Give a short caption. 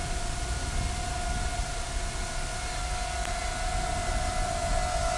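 Electric motor and propeller of an FPV model plane running at about three-quarters throttle in fast level flight: a steady whine over heavy low rushing noise of air on the onboard microphone.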